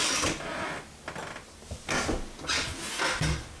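Ceramic plant pot being handled and set against a wooden tabletop: a brief scraping rustle at the start, then a few light knocks, the last with a dull thud near the end.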